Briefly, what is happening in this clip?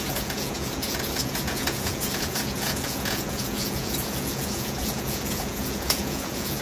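A group of whitetail fawns suckling from bottles in a feeding rack: a dense, steady run of small sucking clicks and smacks.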